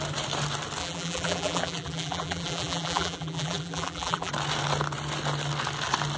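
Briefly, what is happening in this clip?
Small plastic bags of diamond-painting drills being handled: a steady crinkling of plastic, with the tiny stones clicking and rattling inside.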